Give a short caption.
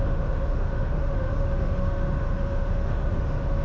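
Semi truck driving along at steady speed: constant engine and road noise with a steady hum over it.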